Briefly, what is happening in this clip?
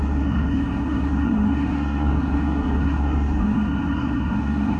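Airbus A320's jet engines at climb power, heard inside the cabin beside the wing: a steady low drone with a strong hum over a deep rumble.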